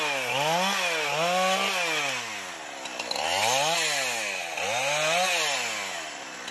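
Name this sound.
chainsaw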